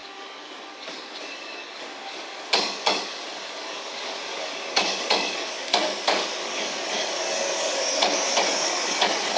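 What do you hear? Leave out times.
JR West 115-series four-car electric train passing, its wheels knocking sharply over rail joints, often in quick pairs.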